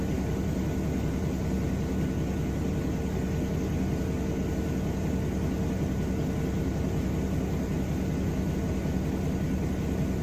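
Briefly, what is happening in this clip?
Mercedes-Benz O305 city bus heard from inside the cabin while driving.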